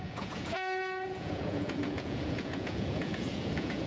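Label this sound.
freight train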